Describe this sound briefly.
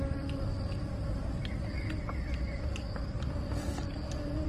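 Steady high chirring of insects, with scattered small clicks and smacks of someone chewing.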